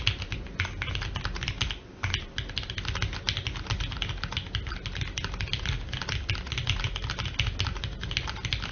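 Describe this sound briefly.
Continuous fast typing on a mechanical keyboard.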